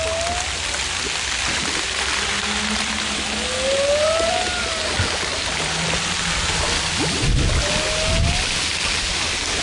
Humpback whales off Saint Paul
baleines à bosse au large de saint paul forte houle